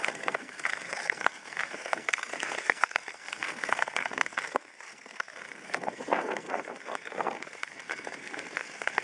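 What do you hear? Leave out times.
Ice skate blades scraping and gliding over natural lake ice: a steady gritty hiss with crackling that rises and falls with the skating strokes.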